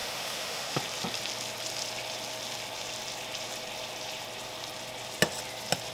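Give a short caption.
Sherry hitting a hot stainless-steel pot of sautéed mushrooms and onions, setting off a steady sizzle as it cooks down. A spoon stirs the mix.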